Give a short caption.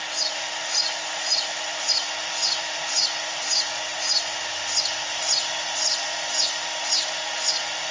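CNC router spindle running steadily while a 1/8-inch upcut ball nose bit drills peg holes in a walnut cribbage board, each hole plunged straight in one pass with no pecking.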